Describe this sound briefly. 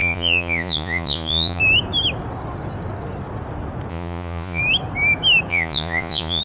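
Oriental magpie-robin singing.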